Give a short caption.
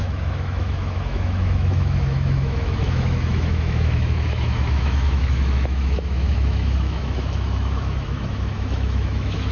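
A motor vehicle's engine running close by.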